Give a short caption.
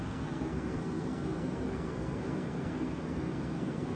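Bombardier Q400's turboprop engines and propellers running, heard from inside the cabin while the plane moves on the ground.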